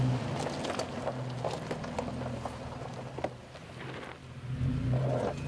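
2020 Toyota 4Runner TRD Pro's V6 engine running at low speed as it climbs a dirt and rock track, with stones crackling and knocking under the tyres. The engine note drops off briefly about three and a half seconds in and comes back up about a second later.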